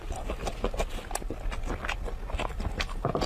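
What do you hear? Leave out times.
Close-miked eating sounds: a person tearing at and chewing a braised rack of ribs, a dense run of wet smacks and short crunchy clicks.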